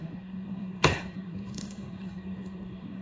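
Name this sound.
egg cracking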